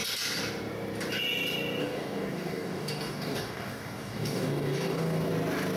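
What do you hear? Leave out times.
Metal struts of a bicycle rear luggage rack clicking and knocking against each other and the tile floor as the rack is handled and assembled, in scattered sharp clicks over a steady low hum.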